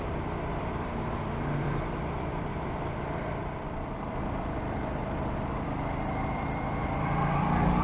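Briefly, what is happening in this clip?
Aprilia RS 457's parallel-twin engine accelerating through the gears.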